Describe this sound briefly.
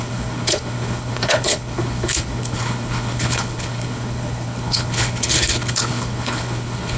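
Hand-cutting threads on a steel ball screw end with a 3/8-24 die turned by an adjustable wrench: irregular metallic clicks and ticks in short clusters as the wrench and die are worked around the shaft.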